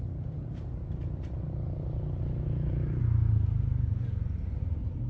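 A loud low engine-like rumble, swelling to its loudest about three and a half seconds in and easing off again, with a few light knocks about a second in.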